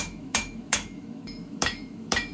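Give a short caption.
Hand hammer striking red-hot spring steel on an anvil while forging.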